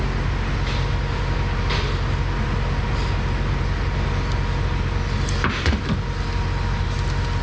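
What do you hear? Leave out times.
Steady, loud mechanical hum with low droning tones.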